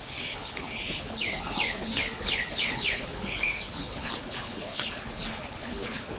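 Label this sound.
sunbird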